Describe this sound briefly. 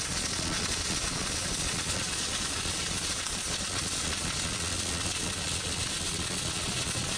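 Electric arc welding: the steady crackling sizzle of the welding arc as a bead is laid along a steel joint, over a low steady hum.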